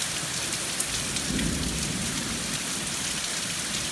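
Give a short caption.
Steady heavy rain with rolling thunder.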